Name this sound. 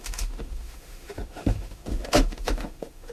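card box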